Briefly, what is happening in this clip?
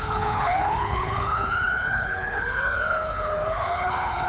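Several fire truck sirens sounding at once.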